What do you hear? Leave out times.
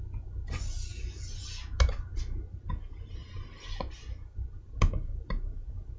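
Stylus tip tapping and scratching on the screen of an XP-Pen Artist 15.6 Pro pen display during sketching: irregular light taps and clicks.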